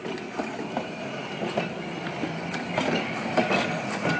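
TTC Peter Witt streetcar rolling slowly past on its track, its steel wheels and trucks rumbling with irregular clicks and clanks, with a brief high squeal near the end.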